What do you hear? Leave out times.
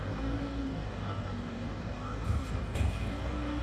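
Diesel backhoe loaders running as a steel trench plate is moved.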